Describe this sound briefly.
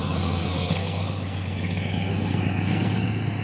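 BDZ class 77 narrow-gauge diesel-hydraulic locomotive running with a steady low engine drone as it and its coaches pull past.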